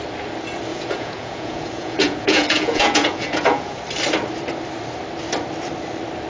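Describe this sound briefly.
Sheet-steel dash panel of a riding lawn tractor clanking and scraping against the metal frame as it is worked into place by hand. There are scattered knocks.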